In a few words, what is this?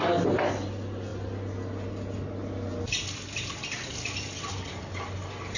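water tap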